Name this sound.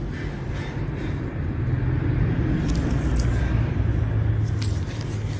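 background rumble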